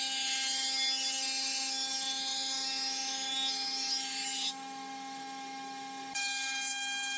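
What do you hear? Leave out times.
A Taiyo jointer's cutterhead runs with a steady whine while a board is pushed across it, the cut coming as a rapid, uneven rasp.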